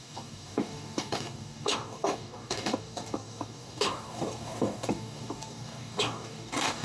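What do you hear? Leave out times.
Skateboards clacking and knocking on a concrete sidewalk: irregular sharp clacks, a few much louder than the rest.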